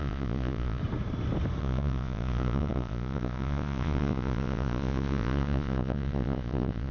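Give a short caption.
2018 BMW R 1200 GS's boxer-twin engine running under way, its pitch rising and falling a few times with the throttle, heard through heavy wind noise on the microphone.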